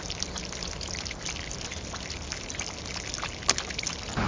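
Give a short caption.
Water trickling into a pond, with small irregular drips and splashes and one sharp click.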